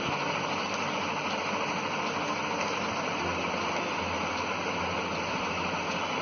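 Steady rushing background noise with a low hum underneath.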